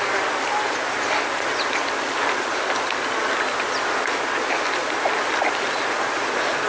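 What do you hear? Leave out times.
Wind through long grass as a steady hiss, with small birds flying over and calling in brief, high, down-sweeping chirps.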